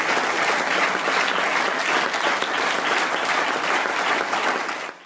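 Audience applauding, a dense steady clapping that fades out quickly about five seconds in.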